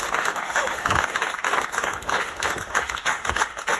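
A small crowd clapping by hand, loud at first and thinning to scattered claps by the end.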